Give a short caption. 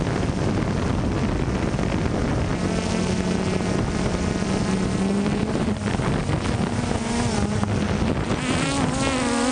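Quadcopter drone's motors and propellers whining steadily in flight, with wind noise on the microphone.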